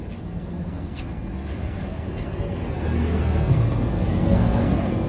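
A motor vehicle's engine rumbling, growing louder about two and a half seconds in.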